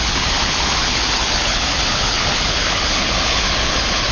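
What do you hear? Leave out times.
Cicadas calling in a chorus.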